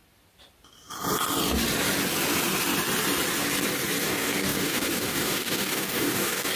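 A sparkler catches light from a candle about a second in, then fizzes and crackles steadily, a dense hiss peppered with sharp pops.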